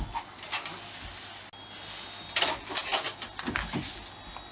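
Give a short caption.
Screwdriver and carburettor parts clicking and knocking as a Honda CB125S motorcycle carburettor is taken apart and its float bowl unscrewed. Irregular sharp metal taps.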